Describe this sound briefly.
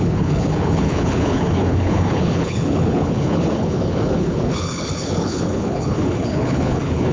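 Freight cars rolling past on a curve: a steady rumble and clatter of steel wheels on the rails.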